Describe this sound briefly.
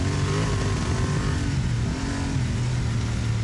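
Parallel-twin adventure motorcycle engine running under way off-road, its pitch rising and falling with the throttle over a steady rushing noise.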